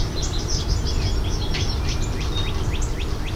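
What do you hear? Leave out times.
Small birds singing in quick, repeated chirping trills over a steady low background rumble.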